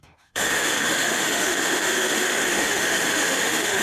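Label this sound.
dirt bike engine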